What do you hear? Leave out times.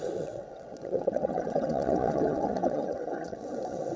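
Scuba diver breathing through a regulator underwater, in a slow cycle.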